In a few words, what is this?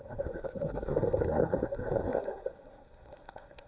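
water bubbles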